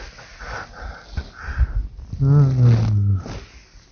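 A man's short wordless vocal sound, like a drawn-out hum, lasting about a second a little past the middle, over soft rustling and breath noise.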